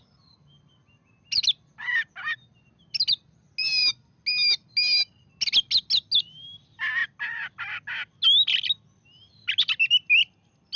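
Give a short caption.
Male Oriental magpie-robin singing loudly.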